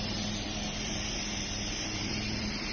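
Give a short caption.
Military helicopter running on the ground with its rotor turning: a loud, steady high turbine whine over a low, steady rotor and engine hum.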